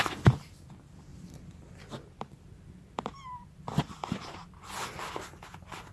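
A young kitten gives one short, high mew about halfway through, among soft rustling and handling noises.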